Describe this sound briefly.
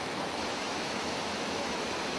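High Force waterfall in flood: a great volume of floodwater plunging over the cliff in a steady, unbroken rush.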